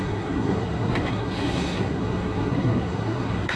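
Steady low rumble of outdoor background noise, with one sharp click about three and a half seconds in.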